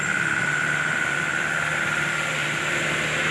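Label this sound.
truck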